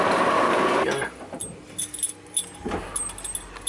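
Busy street noise that cuts off abruptly about a second in, followed by a quieter stretch with scattered light metallic clinks and jingles.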